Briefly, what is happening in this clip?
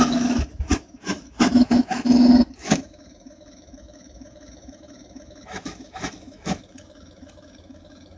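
Remote-control toy tank running in two loud spells.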